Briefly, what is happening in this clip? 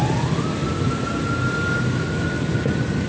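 A siren wailing.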